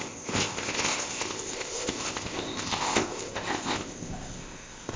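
Plastic courier mailer bag rustling and crinkling in a series of short, irregular crackles as it is cut and pulled open by hand.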